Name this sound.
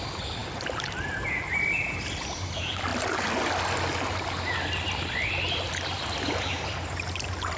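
water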